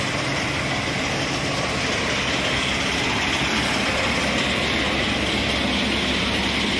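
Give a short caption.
Tractor-driven groundnut thresher running steadily under load, the tractor engine's drone mixed with the whirr of the threshing machinery.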